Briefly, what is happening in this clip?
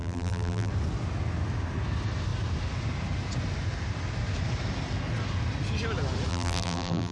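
Car interior while driving.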